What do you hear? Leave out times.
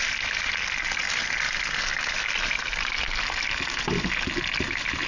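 Roast pork loin and vegetables sizzling in a hot pan inside an open Akorn Jr kamado charcoal grill: a steady hiss full of fine crackles as the fat fries.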